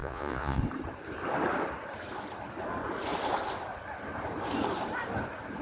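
Small waves washing against a pebble shoreline: a steady watery wash that swells and eases every second or two, with a light breeze.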